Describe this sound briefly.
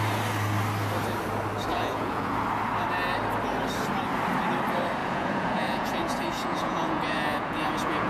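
Road traffic.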